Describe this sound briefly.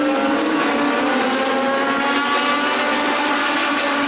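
A pack of Legends race cars at full race speed, their Yamaha four-cylinder motorcycle engines running hard.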